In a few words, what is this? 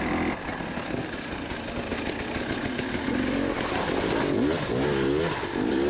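motorcycle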